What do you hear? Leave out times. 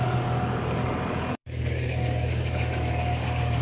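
Tractor engine running steadily while it pulls a mini round baler baling straw.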